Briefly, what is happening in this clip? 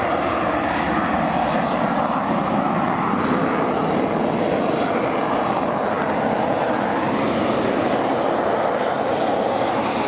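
Eurofighter Typhoon's twin Eurojet EJ200 turbofans running at taxi power as the fighter taxis past. The jet noise is loud and steady, shifting slowly in pitch as the aircraft moves by.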